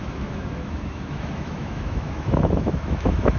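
Low outdoor rumble with wind buffeting the phone's microphone. A cluster of short knocks comes about two and a half seconds in and lasts about a second.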